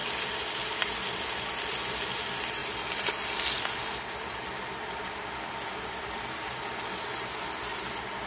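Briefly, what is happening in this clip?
Fish fillets sizzling on aluminium foil in a hot pan, a steady frying hiss with scattered small pops and clicks, over a faint steady hum.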